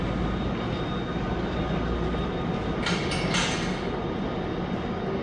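Meitetsu Nagoya Main Line train running toward a level crossing with its barriers lowered: a steady low rumble, with a short burst of hiss a little after two and a half seconds in.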